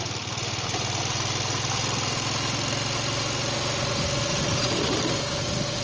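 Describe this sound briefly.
Vehicle engine running steadily at low speed, a low even hum heard from on board while driving a dirt road.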